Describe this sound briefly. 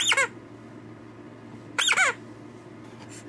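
A squeaky toy being squeezed. There are two single squeaks.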